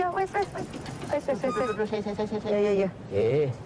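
People talking loudly, the voices rising and falling in pitch.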